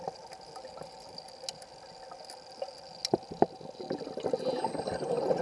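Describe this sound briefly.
Scuba diver's breathing through a regulator, heard underwater.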